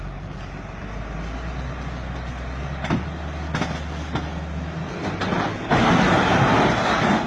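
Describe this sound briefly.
Heavy truck engine running with a steady low hum and a few sharp knocks.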